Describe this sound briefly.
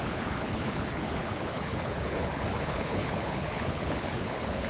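Muddy floodwater rushing fast through a concrete river channel, a river in flood that has nearly overflowed its banks: a steady, unbroken rush of water.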